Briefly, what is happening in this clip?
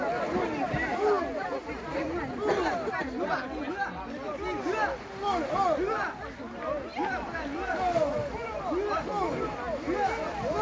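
Many people's voices overlapping at once, a crowd chattering and calling out with no single clear speaker, alongside a low rumble of wind on the microphone.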